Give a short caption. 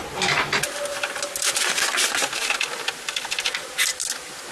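Scattered light clicks and small taps from a cordless drill-driver being handled, its chuck and front collar turned by hand; the motor does not run.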